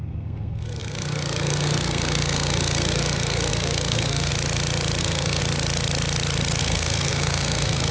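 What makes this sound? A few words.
snow blower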